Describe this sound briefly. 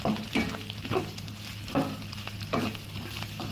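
Sliced meatballs stir-frying in chili paste in a wok.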